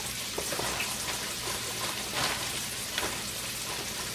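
Flour- and breadcrumb-coated chicken of the woods mushroom pieces frying in hot oil in a skillet: a steady sizzle with a few louder crackles and pops.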